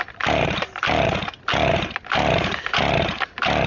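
An old Stihl chainsaw being pull-started: the recoil starter cord is yanked about seven times in quick succession, and each pull gives a rasping whir as the engine turns over. The engine does not fire or catch: the saw is hard to start despite starting fluid.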